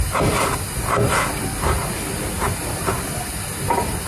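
Kitchen knife chopping dried fruit on a cutting board: about eight short, irregular knocks of the blade against the board, spaced well apart.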